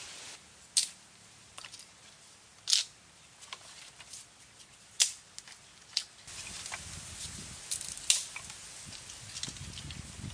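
Dry sticks knocking together as firewood is stacked, a few sharp clacks a second or two apart. About two-thirds of the way through, a burning wood fire comes in, with a low rush of flames and small crackles.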